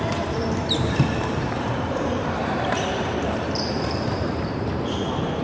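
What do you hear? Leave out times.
Badminton rally in a large indoor hall: sharp racket strikes on the shuttlecock and short high squeaks of court shoes on the wooden floor, over a background murmur of voices.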